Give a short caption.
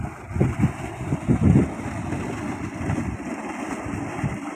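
Rushing, splashing water from an irrigation pump's outlet pipe pouring into a channel, a steady noise.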